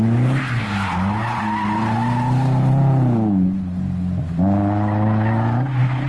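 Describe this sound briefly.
Nissan S13 drift cars' engines revving hard, the pitch climbing and falling again and again, over the hiss and squeal of sliding tyres.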